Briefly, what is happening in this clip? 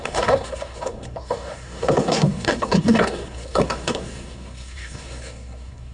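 Hands working a ribbed drive belt onto an engine's pulleys and belt tensioner.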